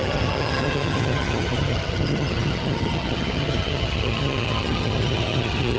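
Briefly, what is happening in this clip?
JR West 225 series electric train pulling into a station and braking to a stop.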